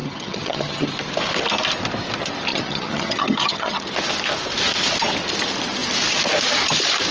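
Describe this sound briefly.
Scattered knocks and clatters of gear being handled aboard a small fiberglass boat, including the lid of a plastic cooler being opened, over a steady background hiss.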